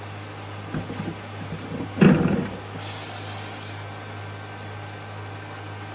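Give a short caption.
Build plate of a resin 3D printer being unfastened and lifted off its arm by hand.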